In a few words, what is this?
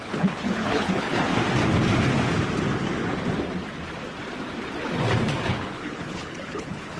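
ocean surf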